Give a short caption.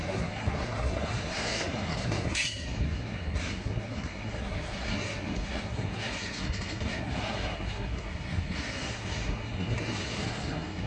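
Freight train passing at a crawl, its wagons rumbling steadily with wheels clicking over rail joints and a faint steady wheel squeal.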